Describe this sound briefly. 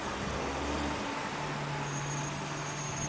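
Bus engines running and pulling away, with steady road-traffic noise.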